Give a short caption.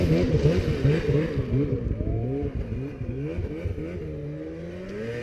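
Snowmobile engine revving hard while climbing a steep snow hill, its pitch jumping up and down quickly as the throttle and load change.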